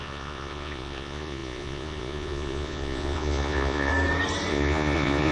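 A motor vehicle's engine drawing nearer on the mountain road, growing steadily louder from about halfway through, its pitch rising slowly.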